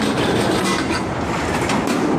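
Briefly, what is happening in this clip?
Food-factory kitchen work noise: repeated clattering and knocking of utensils and containers.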